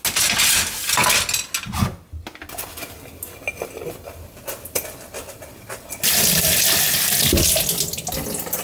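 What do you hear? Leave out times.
Hand cleaning with a cloth: rubbing and wiping on tile and cabinet surfaces, with scattered light knocks from handling.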